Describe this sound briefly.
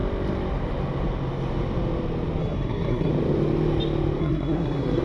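Motorcycle engine running while riding, heard from the bike itself.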